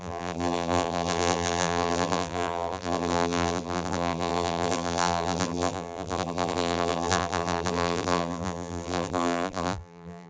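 Silhouette Portrait 3 sticker cutter running loudly as its motors drive the blade carriage side to side and roll the sticker sheet back and forth, cutting around curved sticker outlines. The whirring shifts in pitch and stops about ten seconds in, when the cut is finished.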